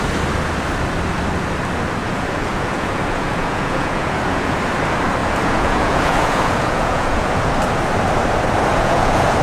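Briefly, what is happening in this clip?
City street traffic.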